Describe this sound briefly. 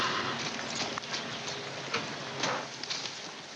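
A horse whinnying.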